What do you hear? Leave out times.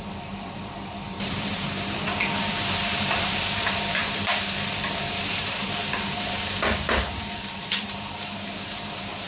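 Sponge gourd, mushrooms and red chili stir-frying in olive oil in a nonstick wok: a steady sizzle with a utensil knocking and scraping against the pan at irregular intervals.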